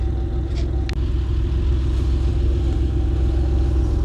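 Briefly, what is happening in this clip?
An engine running at idle.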